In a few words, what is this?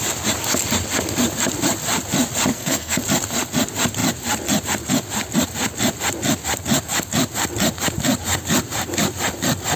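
hand saw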